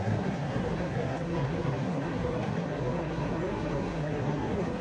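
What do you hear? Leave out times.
A freight train's cars rolling past: a loud, steady noise of steel wheels running on the rails.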